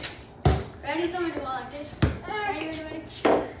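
A basketball being dribbled on a concrete patio: four sharp bounces at uneven intervals.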